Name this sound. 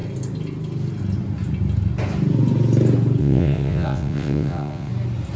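engine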